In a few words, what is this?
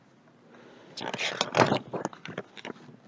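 book page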